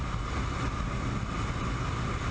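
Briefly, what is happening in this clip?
WACO YMF-5 biplane's Jacobs R-755 seven-cylinder radial engine and propeller running steadily in cruise flight. It is heard from the open cockpit with wind rushing past.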